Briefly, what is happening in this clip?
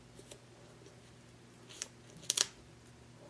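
Ballpoint pen writing on paper: a few short strokes.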